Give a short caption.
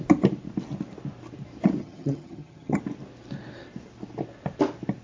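An 8-32 hand tap in a tap handle cutting threads into the soft metal of a shroud, heard as a faint, irregular run of small clicks, creaks and crunches as the tap is turned.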